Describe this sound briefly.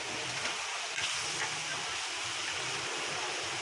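Wild boar stir-fry sizzling in a large metal wok while two metal spatulas scrape and clatter against the pan, tossing the meat. A steady frying hiss runs under irregular scrapes and knocks.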